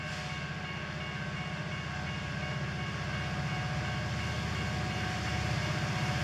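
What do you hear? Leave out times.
Railroad crossing warning bell ringing steadily as a BNSF coal train led by two EMD SD70MAC diesel locomotives approaches.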